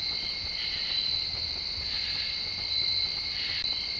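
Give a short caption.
Night insect chorus of crickets.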